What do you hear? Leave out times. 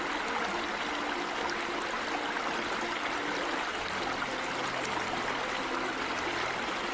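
Water rushing and splashing steadily over a small waterfall, a constant even sound.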